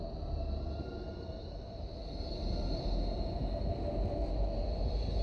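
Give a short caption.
Electric tram running on street track: wheels rumbling on the rails under a steady high-pitched wheel squeal.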